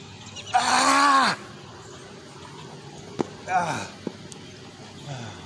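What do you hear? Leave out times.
A man's vocal grunts of effort while doing pull-ups.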